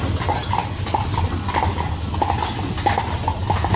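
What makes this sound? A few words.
horse hooves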